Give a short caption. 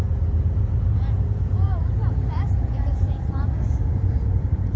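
A passenger ferry under way: the steady drone of its engines under heavy wind rumble on the microphone, out on the open deck.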